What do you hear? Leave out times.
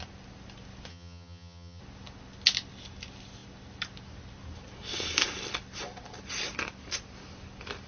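Close-up eating sounds: a few light clicks.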